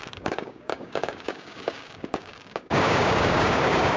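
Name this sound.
firecrackers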